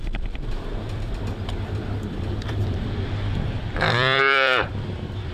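A young Holstein dairy calf moos once, a single call of just under a second about three and a half seconds in, over a steady low rumble.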